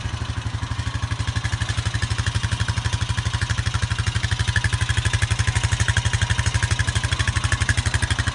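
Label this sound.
ATV engine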